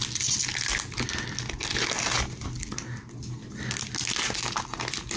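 Foil trading-card pack wrapper being torn open and crinkled by hand, in irregular bursts of rustling, the loudest about four and a half seconds in.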